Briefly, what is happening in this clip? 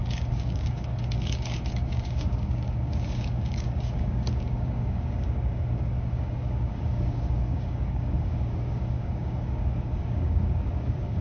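Steady low rumble of a Shinkansen bullet train running, heard inside the passenger cabin.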